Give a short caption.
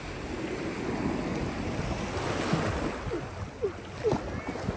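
Small waves washing and breaking in shallow surf around wading feet, a steady rushing with gusts of wind buffeting the microphone.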